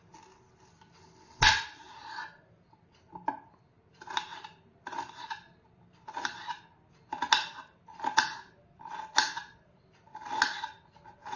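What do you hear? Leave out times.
Kitchen knife slicing a small red onion on a round wooden chopping board.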